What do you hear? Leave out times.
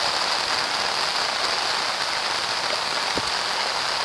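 Steady loud hiss of outdoor noise with a strong high-pitched band running through it, even throughout.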